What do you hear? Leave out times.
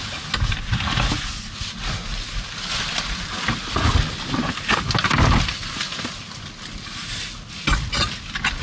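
Hand digging in soil, stones and dry leaves: irregular scrapes, rustles and knocks from a pick and scoop, with a few sharper knocks.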